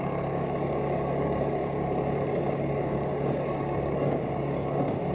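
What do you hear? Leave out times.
Small motorboat's engine running steadily while the boat is under way.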